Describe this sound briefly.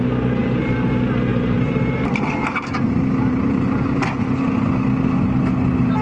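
Vehicle engines running steadily, with the diesel engine of a John Deere 6430 tractor lifting a wrecked banger car on a chain.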